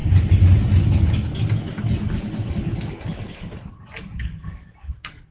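Handling noise from cables being worked by hand through the rubber cable grommets of a PC case: a low rustling rumble that fades out about halfway through, then a few sharp, separate clicks.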